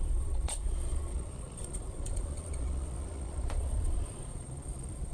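Plastic model-kit parts clicking as they are handled and pressed together: one sharp click about half a second in, a few faint ticks, and another click near the middle, over a low steady rumble.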